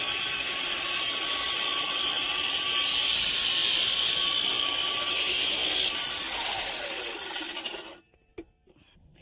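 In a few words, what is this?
power saw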